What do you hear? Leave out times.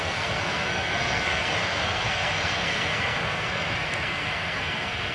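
Airbus A320's CFM56-5A1 turbofan engines running hard in reverse thrust during the landing roll-out on a wet runway.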